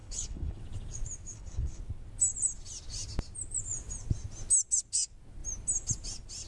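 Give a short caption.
Fledgling Eurasian blue tit calling.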